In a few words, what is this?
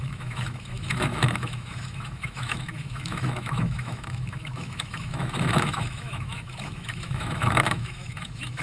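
kayak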